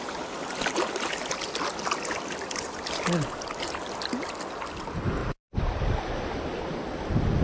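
Rushing river water with small, irregular splashes from a small hooked trout thrashing at the surface close by. After a brief cut about two-thirds of the way through, the river goes on with wind rumbling on the microphone.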